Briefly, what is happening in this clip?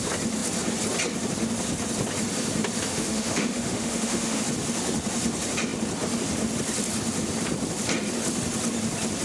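Narrow-gauge steam locomotive No. 101 of the Selfkantbahn running under steam: rapid, even exhaust beats over the clatter of the train, with a steady low hum underneath.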